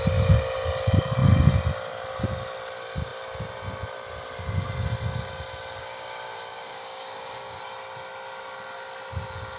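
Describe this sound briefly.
Engine-driven power sprayer running with a steady hum while crop spray is pumped through a long hose.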